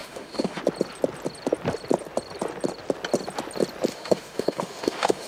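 Hoofbeats of several horses walking at an easy pace, a steady, irregular clip-clop of many overlapping hooves.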